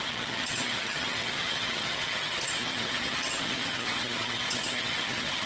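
Several faint computer mouse clicks, some in quick pairs, spread a second or so apart over a faint steady hum.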